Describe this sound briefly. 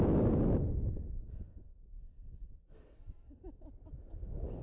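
Wind rushing over a body-worn action camera's microphone as a rope jumper swings on the rope.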